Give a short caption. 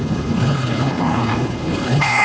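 Sidecar motocross outfits' engines running hard on the track.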